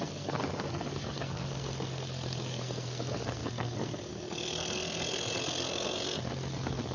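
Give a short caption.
Honda CG125's single-cylinder four-stroke engine and exhaust running while the motorcycle is ridden, heard close to the muffler.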